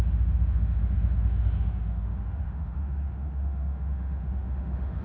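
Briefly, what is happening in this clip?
Freight train's diesel locomotives running past, a steady low rumble.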